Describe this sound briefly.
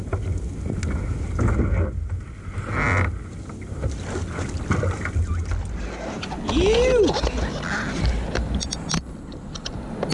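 Wind buffeting the microphone in gusts and water slapping against a plastic fishing kayak, with scattered knocks and rustles as a large fish is handled on deck.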